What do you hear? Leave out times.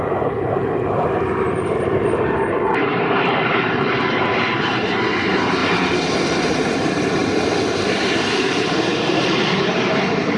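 Jet engines of a Boeing 777-300 airliner on landing approach, gear down, passing low overhead.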